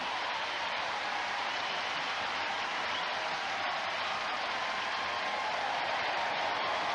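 Studio audience applauding and cheering, a steady, dense wash of clapping and crowd noise.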